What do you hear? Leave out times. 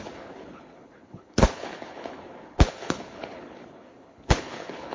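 Aerial fireworks going off.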